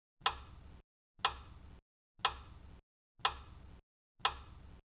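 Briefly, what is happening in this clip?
Timer's ticking sound.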